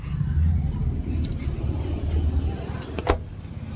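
Rustling and handling noise on a clip-on microphone as a man climbs out of a car's back seat, over a steady low rumble, with a sharp click about three seconds in.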